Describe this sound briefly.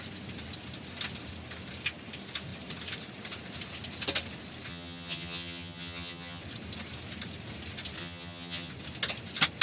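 Car tyres rolling over a road of gravel and small stones: a steady low rumble with scattered sharp clicks of stones being struck and flicked up, a few of them louder.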